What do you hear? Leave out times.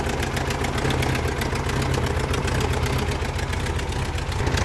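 Air-cooled VW flat-four engine that has just caught on high choke, running unevenly on five-year-old fuel with a new, untuned carburetor; the valve train is clanky, which the mechanic takes for valves needing adjustment.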